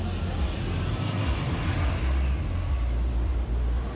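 Twin-turboprop airliner on low final approach, its engine and propeller noise growing loudest about one and a half seconds in, with heavy wind buffeting on the microphone.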